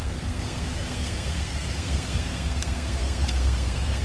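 Steady low rumble and hiss of wind on the microphone, with a few faint light ticks a little under three seconds in and again about half a second later.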